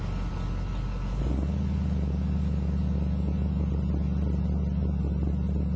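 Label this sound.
car engine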